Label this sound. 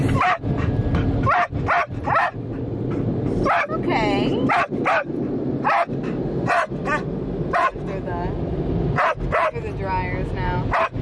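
dog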